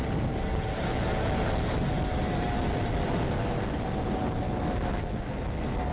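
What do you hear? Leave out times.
Stock Peugeot 103 SP moped's 50 cc two-stroke single-cylinder engine running under way.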